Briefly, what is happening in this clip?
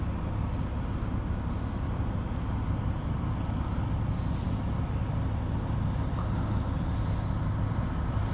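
Ship's engine on the canal: a low, steady drone that grows gradually louder as the vessel approaches.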